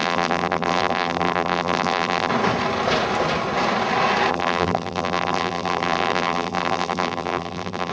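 Cobra oxy-fuel torch flame hissing steadily as it melts and shapes red-hot steel, with faint crackles from flying sparks.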